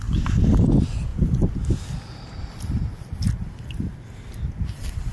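Strong wind buffeting the microphone in an uneven low rumble, loudest about half a second in, with a few light knocks and rustles.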